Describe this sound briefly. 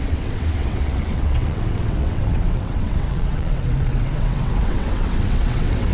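Road traffic mixed with heavy wind rumble on the microphone of a moving camera.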